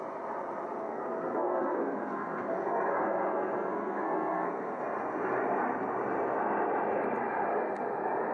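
An Embraer regional jet's twin GE CF34-8E turbofans on landing approach with gear down, passing low overhead: a steady rushing jet noise that grows louder about one and a half seconds in and stays loud.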